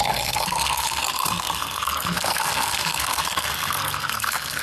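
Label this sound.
water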